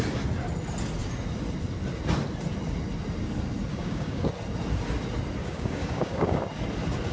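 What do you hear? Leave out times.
Empty coal hopper wagons of a freight train rolling past: a steady rumble of steel wheels on rail, broken by occasional sharp clacks as the wheels cross rail joints.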